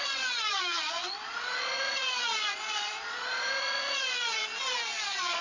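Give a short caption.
Corded electric hand planer running continuously as it shaves rough timber beams.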